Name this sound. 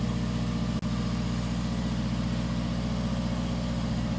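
boom lift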